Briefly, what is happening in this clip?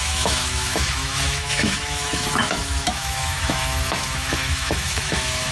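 Minced pork sizzling in a hot wok of fried aromatics while a metal ladle stirs and scrapes it.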